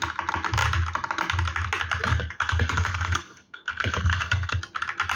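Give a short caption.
Fast typing on a Husky Hailstorm 65% mechanical keyboard with Gateron Red switches.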